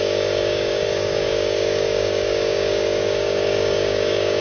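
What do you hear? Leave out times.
A motor runs steadily with a strong, even hum.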